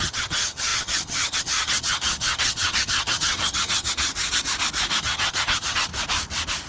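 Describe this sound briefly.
A stiff-bristled hand brush scrubbing wet, foamy cleaner into a convertible's fabric soft top in fast back-and-forth strokes.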